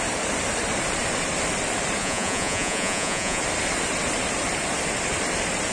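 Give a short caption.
A long string of firecrackers (a Surinamese pagara) going off, the bangs merged into one loud, steady crackle that runs on without a break.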